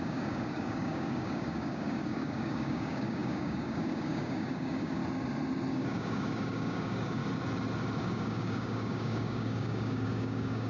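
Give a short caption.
New Holland 8070 combine harvester running under load while harvesting: a steady diesel engine and threshing drone with a constant hum.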